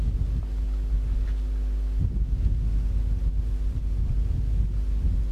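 Wind buffeting the microphone: a loud, uneven low rumble, over a faint steady hum.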